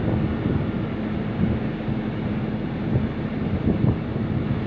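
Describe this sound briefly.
Wind rushing over the microphone on the move, with a steady low vehicle hum underneath.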